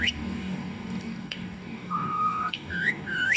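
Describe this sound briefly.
Indian ringneck parakeet whistling: several short rising whistles and one held note.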